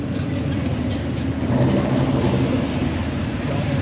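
Cars driving slowly past along a street, their engines giving a steady low rumble. The engine note changes about two seconds in as the next car comes by.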